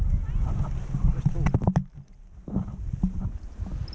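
Wind rushing over the camera microphone as a tandem paraglider glides in to land, a loud low rumble that drops away sharply about halfway through as they slow. A few sharp clicks come just before the drop.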